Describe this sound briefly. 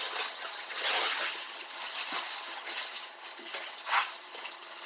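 Paper taco wrappers rustling and crinkling as soft tacos are unwrapped and handled, in several irregular bursts.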